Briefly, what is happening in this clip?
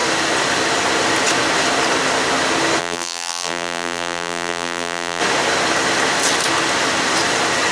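Steady whirr of a van's engine bay with the electric radiator cooling fans running, broken several times by short hissing bursts.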